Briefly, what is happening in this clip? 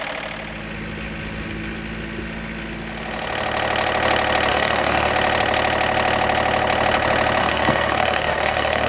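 Wood-Mizer LT50 portable band sawmill running: its engine runs steadily.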